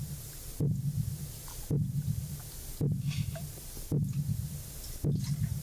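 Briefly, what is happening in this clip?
Pile driving.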